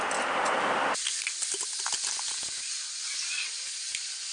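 Steady hiss whose lower part drops away about half a second in, with faint light clicks of small metal parts being handled.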